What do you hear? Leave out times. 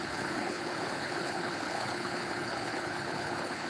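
Water taxi's engine running steadily: a constant drone with a steady hum and a hiss over it.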